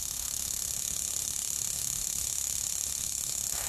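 Impact lawn sprinkler running: a steady hiss of its water jet that grows louder as the jet swings around, with a fine regular ticking from the sprinkler head.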